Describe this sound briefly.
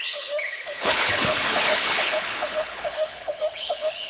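Several birds calling.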